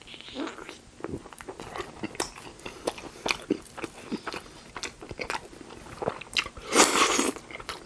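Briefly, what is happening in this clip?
Close-miked crunching and chewing of tempura-battered fried chicken wings: many short, sharp crackles of crisp batter.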